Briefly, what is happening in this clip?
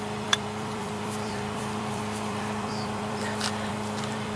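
Steady low machine hum.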